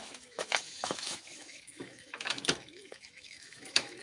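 A scattered series of short, sharp clicks and light knocks from tools and hands working around the motorcycle's engine, with one louder click near the end.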